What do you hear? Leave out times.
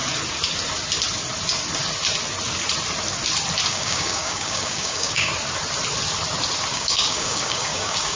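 Green gram pakoda patties frying in hot oil in a pan: a quiet, steady sizzle with scattered sharp crackles and pops.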